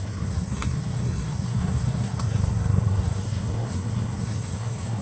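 Outdoor forest ambience: a steady low rumble with a thin continuous high whine over it, and two faint sharp clicks about a second and a half apart.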